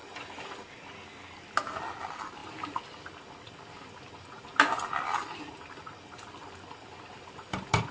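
Thick rice kheer simmering in a large pan: a steady bubbling, with three louder plops about two, five and eight seconds in.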